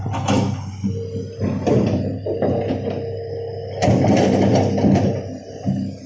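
Hitachi hydraulic excavator at work: its diesel engine running steadily under a held hydraulic whine, with scraping and clanking bursts as the bucket works the soil, the loudest about three and a half seconds in.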